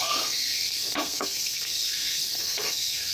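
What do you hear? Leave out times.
Steady high-pitched chorus of summer forest insects, with scattered small crackles and pops from sausages grilling on a tabletop mesh grill.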